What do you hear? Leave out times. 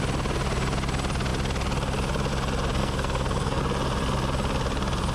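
Helicopter running on the ground: a steady low rotor and engine hum.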